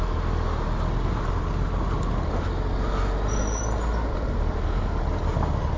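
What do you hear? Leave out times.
Suzuki Hayabusa's inline-four engine running as the bike pulls away and rolls slowly through traffic, a steady low drone heard from the rider's seat.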